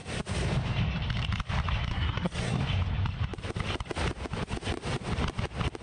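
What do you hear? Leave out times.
Aerial fireworks going off in a rapid, unbroken barrage of booms and crackling bursts, many shells overlapping with no pause.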